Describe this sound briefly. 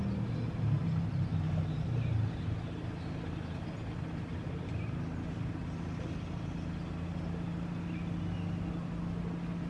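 A railcar train approaching slowly, its engine giving a steady low drone.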